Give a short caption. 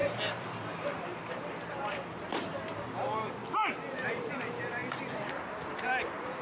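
Players' voices calling out around a baseball field in short, scattered shouts.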